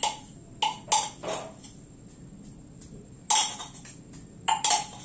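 Kitchen knife scraping and tapping against a glass bowl: a series of sharp clinks and scrapes, with the loudest one about two-thirds of the way through.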